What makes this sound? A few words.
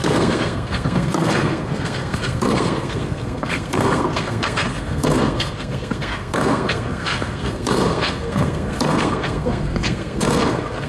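tennis ball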